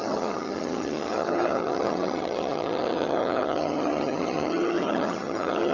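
Engine of a high-pressure drain-jetting machine running steadily under load, its pitch wavering a little, while it drives water through the jetter hose.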